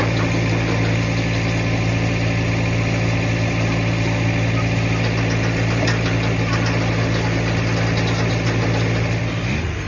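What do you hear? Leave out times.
An engine running steadily at a constant low pitch.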